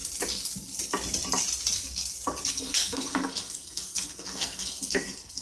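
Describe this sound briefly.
Peeled boiled baby potatoes sizzling in hot ghee in a frying pan as they go in and are stirred, with a wooden spatula knocking and scraping against the pan.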